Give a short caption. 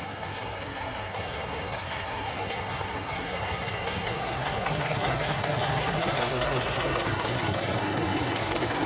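Class 33 diesel locomotive's Sulzer eight-cylinder engine working under power as it hauls a train of coaches past.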